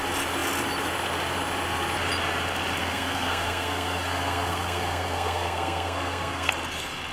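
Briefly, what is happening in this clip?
John Deere tractor's diesel engine running steadily under load as it pulls a disc harrow through dry soil, a constant low drone.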